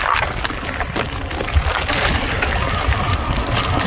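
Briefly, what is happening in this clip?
Mountain bike rolling fast over a loose gravel trail: tyres crunching steadily on the stones.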